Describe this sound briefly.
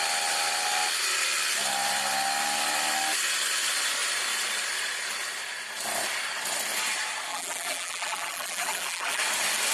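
A moped's small two-stroke engine running loud and steady.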